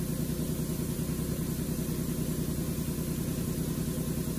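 Steady mechanical drone of shop machinery running, with a fast, even pulsing and no cutting.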